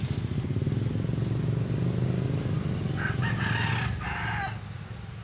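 A rooster crows once about three and a half seconds in, a call of about a second and a half that falls in pitch at the end. Under it runs the low rumble of passing motorcycle engines, fading out near the end.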